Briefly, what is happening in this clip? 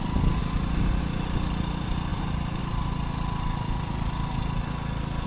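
Motorcycle running steadily while being ridden, a dense, unbroken low rumble.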